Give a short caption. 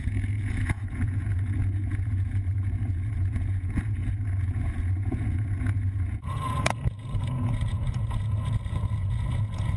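Steady low rumble of wind buffeting and vibration on a handlebar-mounted GoPro as a cyclocross bike rolls along a narrow gravel path.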